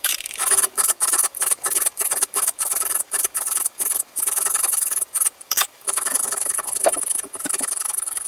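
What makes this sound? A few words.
metal file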